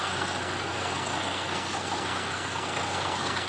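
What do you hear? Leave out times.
Truck-mounted borewell drilling rig running steadily while drilling, its engine and air compressor making a loud, continuous drone with a steady low hum, as slurry is flushed up out of the bore.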